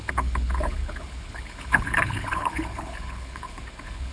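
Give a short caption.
Wooden canoe paddle stroking through calm lake water beside a big canoe.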